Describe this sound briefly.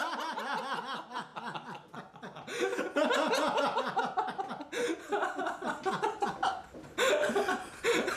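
Two men laughing hard together in several waves of laughter.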